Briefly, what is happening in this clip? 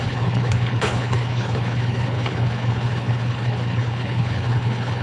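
A steady low appliance hum runs throughout.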